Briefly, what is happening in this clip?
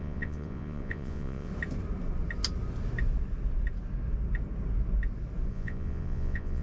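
Car driving through city streets, heard from inside as a steady low road-and-engine rumble.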